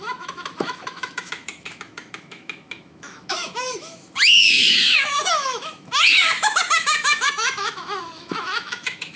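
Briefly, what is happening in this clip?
A baby laughing hard: repeated fits of high-pitched belly laughs and giggles, with short pauses between them.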